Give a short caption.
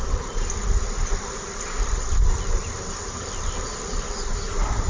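Honeybees buzzing around an open hive while its frames are lifted out.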